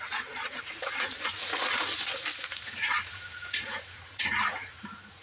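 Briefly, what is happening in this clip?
Macaroni chicharon frying in hot oil in a wok, crackling and sizzling while a metal spatula stirs and scrapes the pan.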